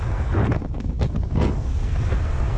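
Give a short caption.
Wind buffeting the camera microphone during canopy flight under an open parachute.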